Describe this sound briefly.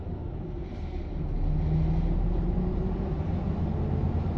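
WSK Mielec SWT 11/300/1 six-cylinder diesel of a Jelcz 120M city bus, heard from inside the passenger saloon as the bus drives. Its note rises steadily under acceleration and drops back at each shift of the four-speed FPS Tczew automatic gearbox.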